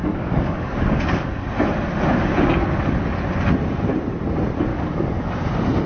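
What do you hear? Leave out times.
Wind rushing over the microphone on top of the steady running of several excavators' diesel engines, their buckets churning slushy snow in harbour water. A steady noisy rumble with no clear rhythm.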